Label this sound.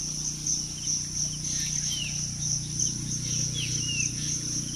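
insects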